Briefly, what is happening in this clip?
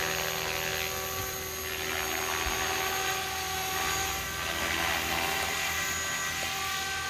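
Align T-Rex 500 electric radio-controlled helicopter flying, a steady high whine of its motor and gears over the buzz of the rotor blades, with the pitch gliding as it manoeuvres.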